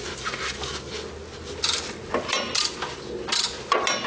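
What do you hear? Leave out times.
Irregular sharp metallic clicks and clinks of a hand tool working the transfer case plug as it is screwed back in, starting with a brief ringing clink.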